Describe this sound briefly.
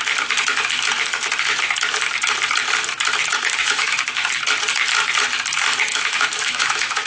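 Rapid typing on an ACGAM 104-key mechanical keyboard with clicky Outemu blue switches: a dense, continuous clatter of key clicks.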